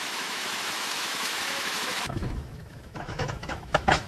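Steady hiss of water that cuts off abruptly about halfway through. A motorcycle engine then runs with a low rumble while riding, with a few sharp knocks.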